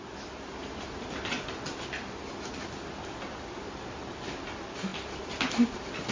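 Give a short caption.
Dogs' claws clicking and scuffling on a hard floor as they move about and play, in scattered light ticks over a steady hiss.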